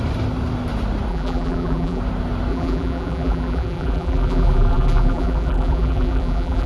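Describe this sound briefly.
Inside an Alexander Dennis Enviro400 double-decker bus on the move: the E40D chassis's diesel engine and driveline run with a steady low rumble and a droning tone that drifts slowly in pitch.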